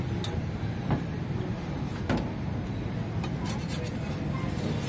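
Steady low rumble of street traffic, with a few sharp clicks and knocks, single ones about half a second, one second and two seconds in and a short cluster near four seconds.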